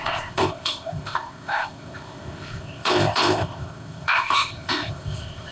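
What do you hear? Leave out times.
Steel spoon stirring curry in an aluminium pot, with scattered light clinks against the pot.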